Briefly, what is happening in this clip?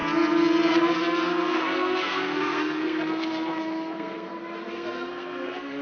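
Several superbike racing motorcycles' engines running at high revs as they pass along the track, their pitches rising and falling with the throttle and crossing one another.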